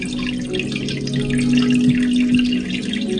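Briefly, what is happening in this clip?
Aquarium water trickling and dripping with a dense patter of small splashes, over a low steady hum.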